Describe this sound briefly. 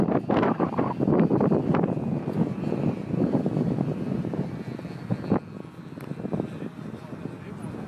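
Radio-controlled Ultra Stick airplane's motor droning faintly at a distance.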